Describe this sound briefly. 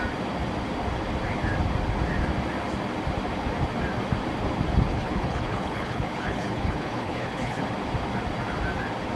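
Steady low rumbling background noise, with no sudden events.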